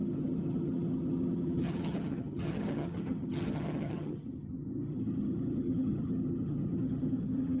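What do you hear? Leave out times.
A Buick 3.8 litre V6 running on an engine stand outside the car, off a standalone wiring harness. It runs steadily.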